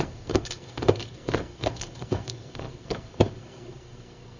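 Step team stepping: stomps and hand claps in a quick, uneven rhythm of about three sharp hits a second, stopping about three seconds in.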